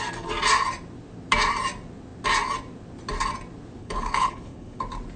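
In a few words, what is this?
mixing bowl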